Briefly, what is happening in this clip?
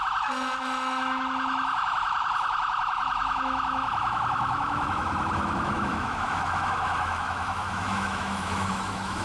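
Pierce Lance fire engine responding with siren and horn.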